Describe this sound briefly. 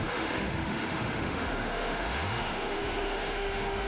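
The V8 engine of a 1996 Land Rover Defender running at steady revs under load on a loose sand climb: an even, steady droning note.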